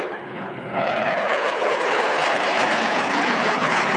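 An F-16 fighter jet's single jet engine, heard as a loud, continuous rush of jet noise as the aircraft passes. The noise swells about a second in and stays loud, with a slow downward sweep in its tone.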